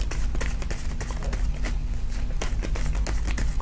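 Tarot deck being shuffled by hand, an overhand shuffle: a quick irregular string of light card slaps and clicks, loudest in the first moment.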